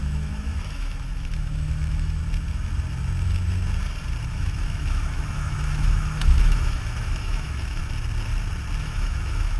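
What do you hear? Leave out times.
A Subaru driving on the road, heard from a camera suction-mounted on the outside of the door: a deep, steady rumble of wind buffeting and engine and road noise, the engine note slowly rising and falling as the car speeds up and eases off.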